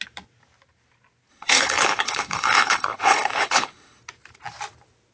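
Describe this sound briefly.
Clear plastic doll packaging crinkling and crackling in irregular bursts as it is handled and cut open with scissors, with a few sharp clicks and snaps among them.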